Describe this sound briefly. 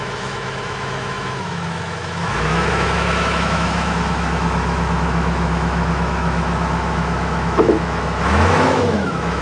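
Kalmar DC 7.5-600 diesel forklift engine running.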